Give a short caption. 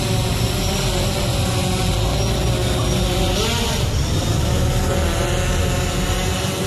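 Steady outdoor background hum of a standing crowd and distant traffic.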